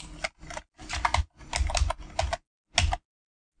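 Typing on a computer keyboard: quick keystrokes in several short bursts, stopping about three seconds in.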